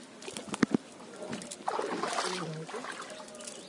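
Cast net being gathered and handled: a couple of light clicks just under a second in, then about a second of rustling around the middle.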